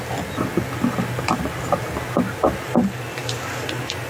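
Silicone spatula stirring a thick cream mixture in a glass bowl, with many small irregular knocks against the glass. Three sharper knocks come close together about two and a half seconds in, then a few faint clicks near the end.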